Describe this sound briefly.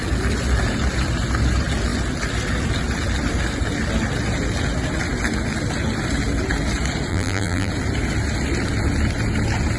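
Ground-level fountain jets spraying up out of paving and splashing back onto the wet stone: a steady rush of falling water.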